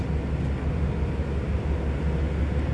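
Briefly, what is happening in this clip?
Interior of a New Flyer Xcelsior XD60 articulated diesel bus on the move: a steady low engine and road rumble.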